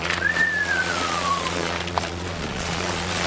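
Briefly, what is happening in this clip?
Blue plastic tarp rustling and crinkling as it is dragged and bundled up, over wind noise and a steady low hum.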